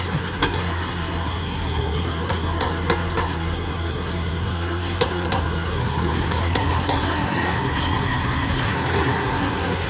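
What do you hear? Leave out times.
Komatsu mini excavator's diesel engine running steadily, its note shifting now and then as the hydraulic arm and bucket work. Short sharp knocks sound at scattered moments throughout.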